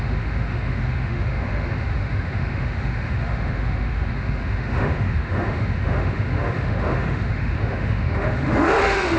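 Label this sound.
motorcycle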